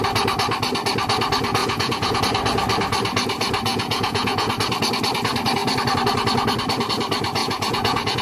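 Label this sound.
traction engine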